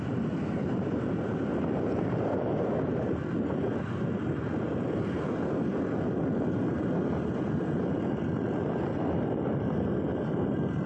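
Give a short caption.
Wind and road noise from a Honda scooter riding along.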